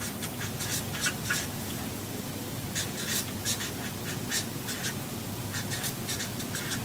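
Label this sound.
writing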